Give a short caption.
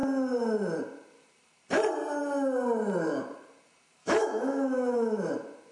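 Basset hound howling over and over.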